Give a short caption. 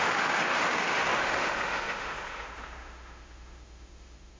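Concert audience applauding on a live recording played back from reel-to-reel tape.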